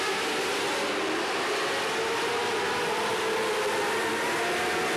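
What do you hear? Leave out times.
A field of 600cc winged micro sprint cars racing, their high-revving engines running continuously as several overlapping engine notes rise and fall together, echoing inside an indoor arena.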